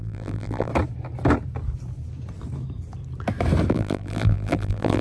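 Cardboard activity-set boxes being shuffled and tapped on a cardboard store display: a few sharp clicks, then busier handling noises near the end, over a low steady background hum.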